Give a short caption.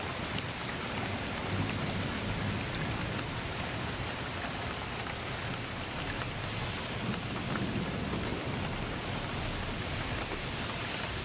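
Steady rain falling, a fine patter, with a few low rumbles swelling and fading underneath.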